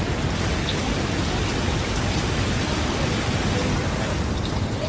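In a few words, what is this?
water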